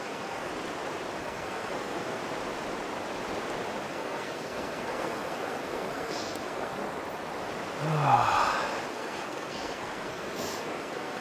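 Pecos River rushing: the steady noise of fast, high water running through riffles. About eight seconds in, a short low sound falling in pitch, like a brief grunt, rises above the river.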